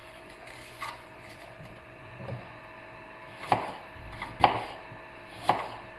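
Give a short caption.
Small kitchen knife slicing an apple on a wooden cutting board.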